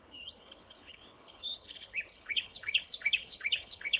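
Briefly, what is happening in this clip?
Common nightingale singing: a run of varied phrases of rapid repeated notes and rattling trills.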